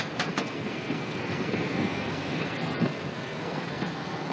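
John Deere Gator 2x4 utility vehicle driving, its engine running steadily with a clattery rattle from the vehicle, heard from the driver's seat. A few sharp clicks come in the first half second.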